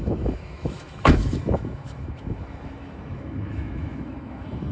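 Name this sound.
car engine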